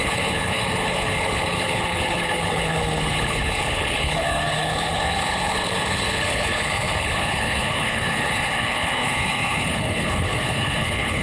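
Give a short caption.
Honda CB600F Hornet's inline-four engine running under way, its pitch falling and rising several times as the rider eases off and opens the throttle through bends. Steady wind and road rush run underneath.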